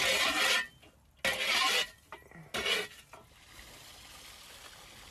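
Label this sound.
cleaver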